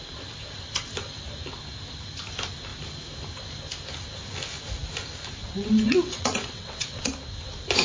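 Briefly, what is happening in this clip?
Metal spoon clinking and scraping on a ceramic plate during a meal: irregular sharp taps throughout.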